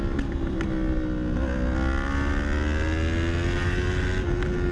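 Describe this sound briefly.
Yamaha R3's parallel-twin engine running through a Leo Vince full-system aftermarket exhaust while riding, its pitch rising and falling in several waves as the throttle is opened and eased off.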